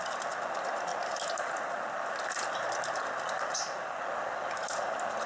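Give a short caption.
American robin bathing in a shallow birdbath.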